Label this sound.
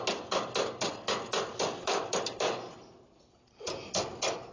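hammer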